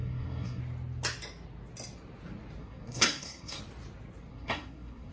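Final chord of a Gibson acoustic guitar ringing out and fading, then cut off about a second in. It is followed by a few sharp knocks and clunks from the guitar and microphone stand being handled, the loudest about three seconds in.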